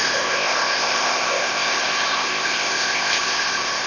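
Steady, even hissing whir from the equipment of a passenger train standing at the platform, with a few faint steady tones in it and no change in level.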